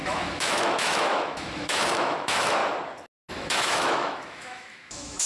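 Handgun fired about half a dozen times at uneven intervals, each shot sharp and followed by a short echo off the walls of an indoor range.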